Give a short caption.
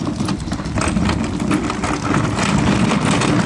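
Footsteps of someone walking, a string of irregular taps, with gusty wind rumbling on the microphone.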